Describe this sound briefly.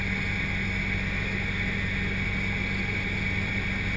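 Helicopter in flight heard from inside the cabin: the steady drone of the rotor and engine, with a steady high whine over a low hum.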